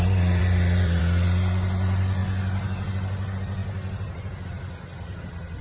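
BMW S 1000 R inline-four motorcycle engine pulling away at steady low revs, its note fading as the bike rides off.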